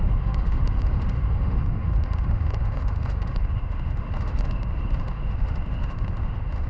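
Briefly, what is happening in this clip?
Motorcycle engine running steadily while riding a rough, rutted dirt road, with scattered knocks and rattles from the bumps.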